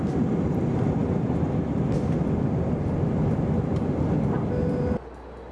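Jet airliner's engines and wheels during the takeoff roll, heard from inside the cabin as a loud, steady rumble. The rumble cuts off abruptly about five seconds in, leaving a quieter steady cabin hum.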